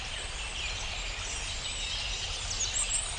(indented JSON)
{
  "title": "Thielenbruch, Köln, Deutschland - evening forest ambience",
  "date": "2019-03-21 18:35:00",
  "description": "Thielenbruch forest, confluence of two creeks (Strunde, Umbach) evening ambience in early spring\n(Sony PCM D50, DPA 4060)",
  "latitude": "50.97",
  "longitude": "7.09",
  "altitude": "85",
  "timezone": "Europe/Berlin"
}